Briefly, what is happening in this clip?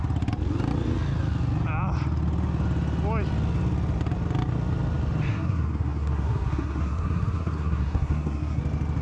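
Dirt-bike engines idling and running at low revs in a slow, tight crawl: the Beta 200RR's two-stroke engine and a Honda trail bike just ahead. A steady low rumble.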